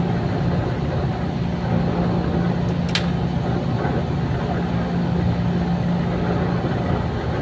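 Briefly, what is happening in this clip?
Steady rushing roar of an oxy-acetylene brazing torch heating the copper pipe joints of a faulty air-conditioning compressor to unsweat it, over a constant low hum.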